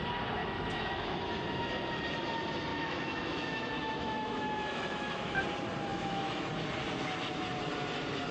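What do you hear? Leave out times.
Thai Airways twin-engine jet airliner climbing out just after takeoff: a loud, steady jet-engine roar with a whine that slowly falls in pitch as the plane goes by.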